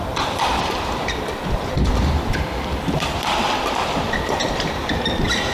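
Badminton rally: rackets sharply striking the shuttlecock at uneven intervals, with players' footwork on the court, including a dull thud about one and a half seconds in.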